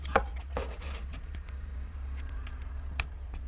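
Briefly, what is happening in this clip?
Handling noise: knocks, clicks and scrapes as a glass of water and the camera are set down on a wooden table.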